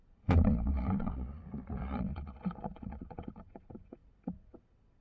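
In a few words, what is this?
water splash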